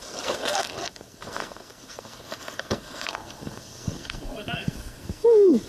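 A zipper on a fabric gear bag pulled open, followed by rustling and light clicks as things are taken out. Near the end a short vocal sound falls in pitch.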